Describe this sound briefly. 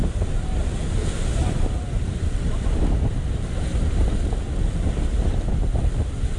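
Whitewater rushing around an inflatable raft running a river rapid, steady and loud, with heavy wind buffeting on the camera's microphone.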